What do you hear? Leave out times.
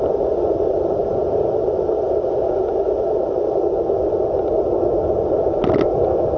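Wind and rolling noise picked up by a handlebar-mounted action camera on a road bike going downhill: a steady muffled rush.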